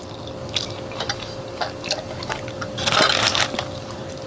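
Close-up eating sounds: chewing and small wet mouth clicks as fried chicken and French fries are eaten, with a louder bite about three seconds in.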